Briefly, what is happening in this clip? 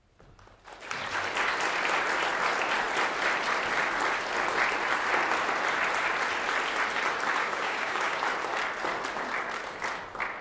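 Applause by a hall full of hands.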